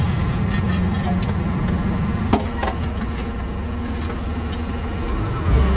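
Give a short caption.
Diesel engine of a Sumitomo HA45W asphalt finisher running steadily during paving.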